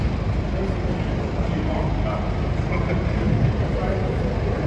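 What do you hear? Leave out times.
Indistinct talk from a small group of people over a steady low rumble, in a reverberant concrete tunnel.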